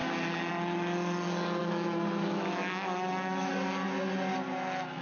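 Four-cylinder stock car engines running hard as two Pro 4 Cylinder race cars pass close by, giving a loud, steady pitched engine note.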